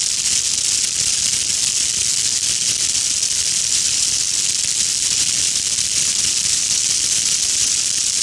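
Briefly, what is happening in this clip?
Ground firework fountain (200-gram, Cutting Edge 'Ninja') burning.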